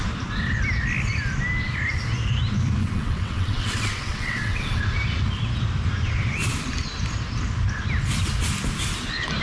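Small birds chirping and calling faintly in short, repeated phrases over a steady low outdoor rumble, with a few faint clicks.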